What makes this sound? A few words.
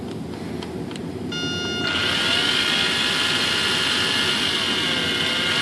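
electric drill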